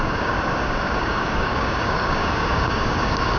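Steady rush of surf with wind rumbling on the microphone; it cuts off abruptly near the end.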